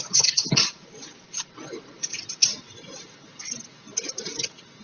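Ethernet cable being cut open by hand to pull out its brown twisted pair: a string of short, irregular, faint snips and clicks.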